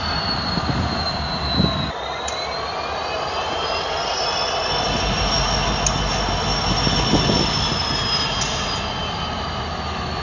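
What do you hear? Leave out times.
CN SD60 diesel locomotives, with 16-cylinder EMD two-stroke engines, moving slowly in reverse while their wheel flanges squeal in long tones that rise and fall over the steady engine rumble.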